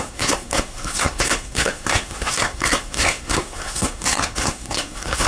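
A deck of oracle cards being shuffled by hand: short, crisp card clicks, about two or three a second.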